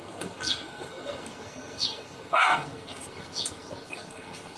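A single sharp dog bark about two and a half seconds in, with a few faint, short, high bird chirps now and then.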